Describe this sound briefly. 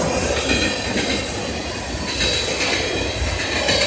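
Freight cars of a long freight train rolling past: tank cars, covered hoppers and gondolas.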